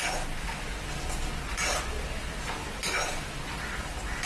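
A metal spoon scraping and tapping against a small kadai while thickening jaggery syrup is stirred, four faint strokes about a second and a half apart.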